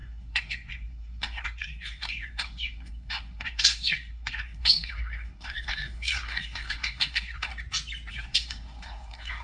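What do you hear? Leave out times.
Budgerigars chattering and warbling.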